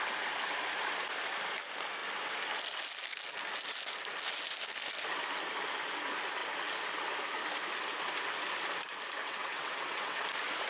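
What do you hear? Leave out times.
Steady rushing of a rocky stream.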